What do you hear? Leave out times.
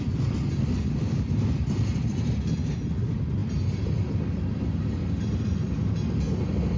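Freight cars of a manifest train rolling past close by: a steady heavy rumble of steel wheels on the rails, with repeated clatter throughout.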